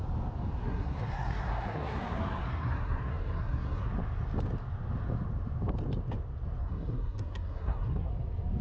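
Wind buffeting a microphone on a moving bicycle. A louder rushing sound swells and fades about one to three seconds in, and a few sharp clicks come after it.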